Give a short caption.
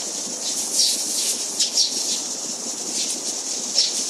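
Birds chirping.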